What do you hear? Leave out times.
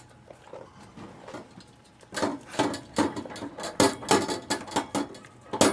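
A goat being milked.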